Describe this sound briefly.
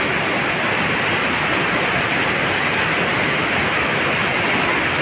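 Steady rushing of a tall waterfall: an even, unbroken roar of falling water.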